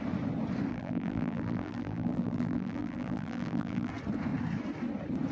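Continuous rumble and rush of a downhill mountain-bike descent: wind buffeting the camera microphone mixed with the bike and tyres rattling over rough trail.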